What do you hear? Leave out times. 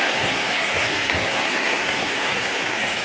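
Large arena crowd applauding steadily after a performance.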